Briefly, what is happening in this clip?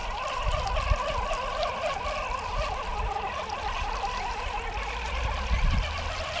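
WLtoys 124301 1/12-scale RC military truck driving through muddy puddles: water splashing and churning under its tyres, with the whine of its 370 electric motor and all-plastic gearbox wavering with the throttle.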